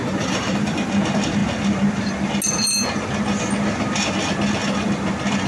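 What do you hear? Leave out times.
Metal lathe running with a steady hum while a drill bores into the spinning metal bar, with cutting noise throughout.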